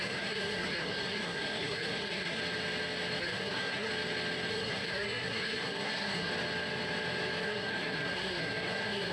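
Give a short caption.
Sawmill band saw running: a steady mechanical drone with a fixed whine.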